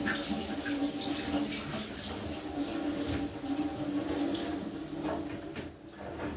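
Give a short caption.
Kitchen tap running into a stainless-steel sink, the water splashing over an enamel cooking pot as it is rinsed and wiped by hand.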